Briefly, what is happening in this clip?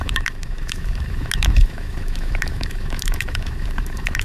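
Raindrops hitting the camera housing in pouring rain as irregular sharp ticks, over a low rumble of wind and choppy water around a small boat.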